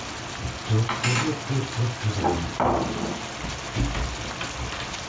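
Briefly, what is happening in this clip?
Cod fillets simmering in a tomato broth in a frying pan, with a steady sizzle. A spoon clinks and knocks against the pan several times.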